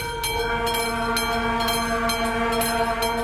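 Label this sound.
level crossing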